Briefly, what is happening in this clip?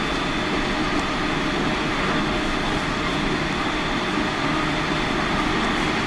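Steady running noise of a JR Central 313 series 5000 subseries electric train as heard on board at speed: a continuous rumble of wheels on rail with a faint steady high tone above it.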